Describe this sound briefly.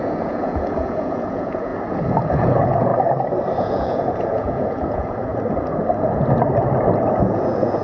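Underwater scuba breathing heard through a camera housing.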